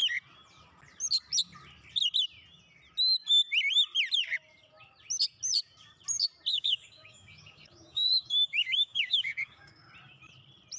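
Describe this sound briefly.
Oriental magpie-robin singing loudly and continuously.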